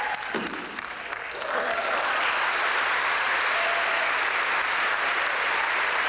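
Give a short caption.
Theatre audience applauding.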